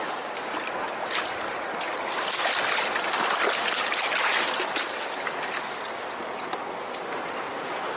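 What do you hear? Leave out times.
Sea water lapping and splashing against a kayak's hull, with scattered short splashes as a hooked bonito thrashes at the surface alongside.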